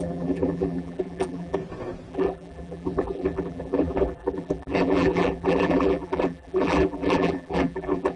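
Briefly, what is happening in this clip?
Cast-iron and steel parts of a circa-1900 Peugeot Frères A1 hand coffee grinder clicking and rattling as its bevel gears and shaft are fitted and turned by hand. The ticking comes in several dense bursts.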